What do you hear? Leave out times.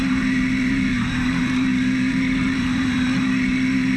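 Triumph Daytona 675's three-cylinder engine heard on board at speed, holding a steady high note over rushing wind.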